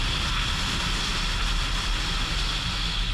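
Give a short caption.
Motorcycle engine pulling uphill under wind rush on a ride-along action camera, the engine note rising and falling with the throttle.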